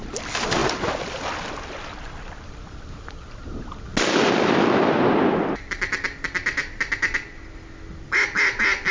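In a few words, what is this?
ducks, shotgun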